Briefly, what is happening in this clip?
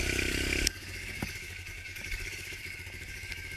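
Pit bike's small single-cylinder engine being ridden, with the throttle opened and closed again and again.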